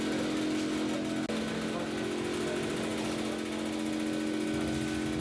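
Loud, steady engine-like drone holding several fixed pitches, with a brief dropout about a second in.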